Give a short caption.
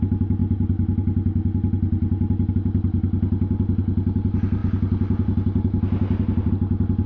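1986 Honda Shadow 700 (VT700C) V-twin idling steadily with an even, rapid pulsing beat and no revving.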